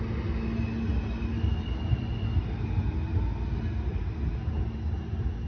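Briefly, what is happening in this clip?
R160A subway train pulling out of the station and running into the tunnel: a steady low rumble of wheels on rails with a few faint steady hums from the train.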